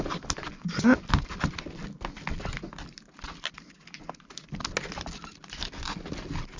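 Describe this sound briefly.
Crinkling, crackling and scraping as the glued battery cells of a 2015 13-inch MacBook Pro Retina are pried up and peeled off their adhesive, with scattered sharp clicks.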